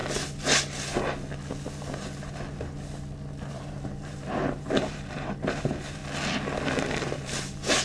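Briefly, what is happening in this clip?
Hands squeezing and kneading a soaked car wash sponge in a basin of foamy dishwashing-detergent water: continuous wet squelching and sloshing, with several sharper squishes and splashes. A low steady hum runs underneath.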